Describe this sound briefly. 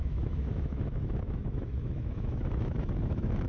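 Kawasaki Versys 650's parallel-twin engine pulling along the road, its pitch rising several times as it accelerates.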